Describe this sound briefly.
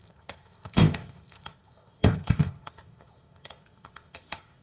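A metal spoon clinks and scrapes against a ceramic bowl while gravy granules are stirred into water. It is a run of short, sharp clicks, with a few louder knocks among them.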